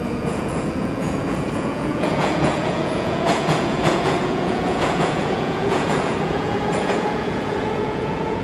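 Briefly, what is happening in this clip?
Moscow metro train pulling out of the station, its traction motors whining and rising steadily in pitch as it gathers speed, the noise growing louder.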